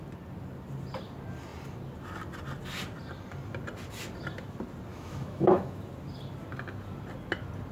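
Light handling sounds: small clicks and rubbing as a plastic PVC-cement bottle is squeezed onto a PVC knife sheath. One short, sharp, much louder sound comes about five and a half seconds in.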